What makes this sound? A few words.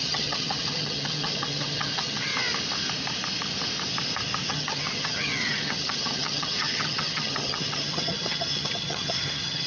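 spoon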